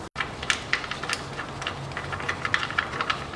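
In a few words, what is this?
transmission jack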